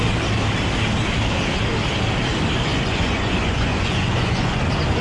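Steady city background noise: a continuous low mechanical hum under a traffic-like din.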